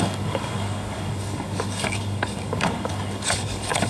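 Sheet of drawing paper handled close to the microphone: faint rubbing with a few short, sharp crinkles over the second half.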